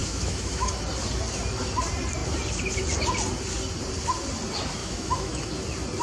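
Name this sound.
bird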